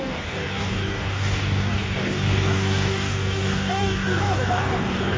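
A motor scooter's engine idling close by, a steady hum that comes in about half a second in, with indistinct voices around it.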